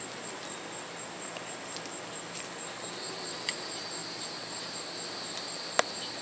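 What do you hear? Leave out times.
Insects calling.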